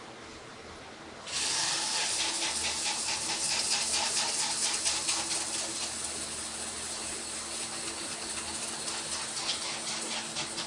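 Cordless drill running with its attachment against a horse's hoof, starting suddenly about a second in: a steady high hiss of abrasion over the motor's hum.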